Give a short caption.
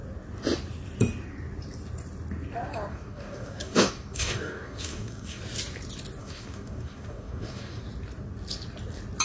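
Metal forks clinking and scraping against ceramic bowls while two people eat noodles: scattered short, sharp clinks.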